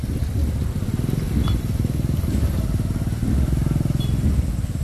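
A vehicle engine running steadily and loudly, with a fast low pulsing and no change in speed.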